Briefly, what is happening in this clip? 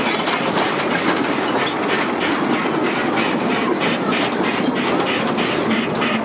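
Small children's ride-on train running round a short track.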